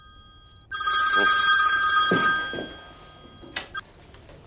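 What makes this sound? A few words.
telephone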